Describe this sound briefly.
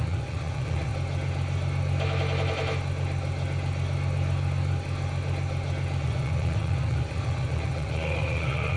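Benedini sound unit in a 1/6 scale Big Tanks King Tiger model tank playing a simulated tank engine idle through its speaker: a steady low rumble.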